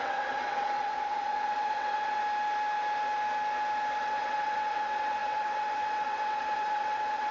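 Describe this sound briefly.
Le Shuttle electric locomotive machinery whining.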